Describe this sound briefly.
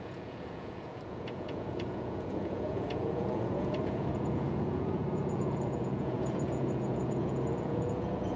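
Daimler/Detroit Diesel DD13 engine of a 2017 MCI J4500 coach heard from inside the cabin, idling steadily while the coach stands still.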